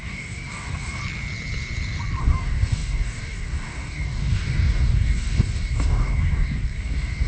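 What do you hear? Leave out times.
Field animal calls.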